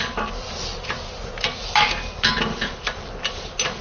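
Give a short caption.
Irregular metallic clicks and clinks of tools and parts being handled on a hydraulic shop press holding an engine case half.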